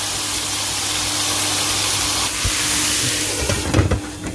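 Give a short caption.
Diced chicken breast sizzling in a frying pan.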